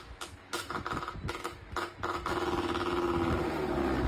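A cat batting at a running pedestal electric fan: its paw strikes the fan in a string of sharp clicks amid a rapid mechanical rattle. About two and a half seconds in, the rattle turns steady and louder.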